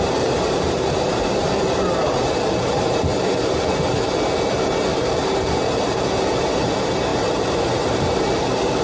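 A pet dryer blowing with a steady hiss.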